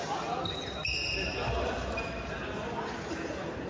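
A badminton racket striking a shuttlecock: one sharp smack about a second in, with a brief high ringing after it, echoing in a large gym.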